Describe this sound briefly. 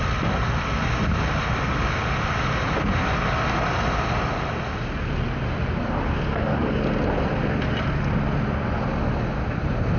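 Outdoor ambience: a steady low rumble of vehicle engines, with a few short sharp knocks scattered through it.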